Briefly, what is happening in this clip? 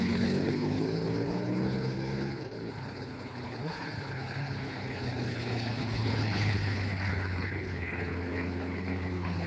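Sport motorcycle engines passing one after another through a hairpin bend, each engine's pitch rising as it accelerates out of the curve, with abrupt cuts between passes.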